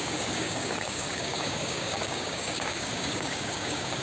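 Rain-swollen river flowing, a steady rush of water, with a few faint ticks in the middle.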